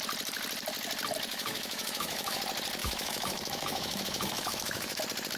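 Small electric motor of a miniature soybean-processing machine running with a steady buzz, while liquid dribbles from its spout into a small plastic bucket in frequent short drips.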